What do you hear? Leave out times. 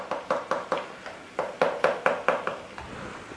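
A plastic spice packet tapped and shaken over a kadhai to get the Kashmiri chilli powder out.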